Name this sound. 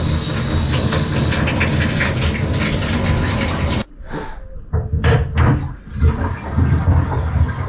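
shower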